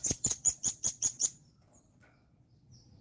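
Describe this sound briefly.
Velvet-fronted nuthatch calling.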